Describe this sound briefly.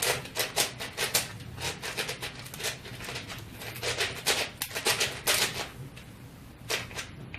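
A big-layer speedcube being turned rapidly by hand: a dense run of quick plastic clicks and clacks as the layers turn, with a few short pauses.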